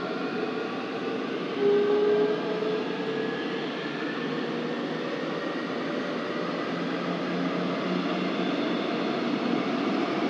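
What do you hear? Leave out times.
Busan Metro Line 2 subway car running between stations, heard from inside the car.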